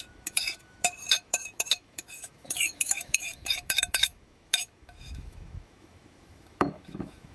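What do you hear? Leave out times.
Metal fork clinking against a glass mixing bowl while mixing beaten eggs into chopped greens.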